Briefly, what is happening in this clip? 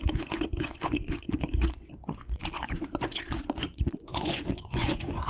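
Close-miked eating: chewing raw honeycomb with sticky, wet mouth sounds and repeated crunching bites of a crisp fried snack.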